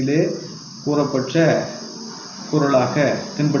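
A man speaking Tamil in three short phrases with brief pauses, over a steady high-pitched hiss that runs throughout.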